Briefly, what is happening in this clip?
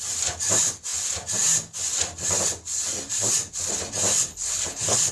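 Hand rip saw cutting lengthwise down a board clamped upright in a vise. A few light strokes start the kerf.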